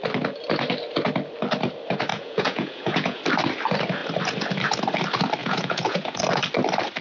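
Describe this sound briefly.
Horses galloping.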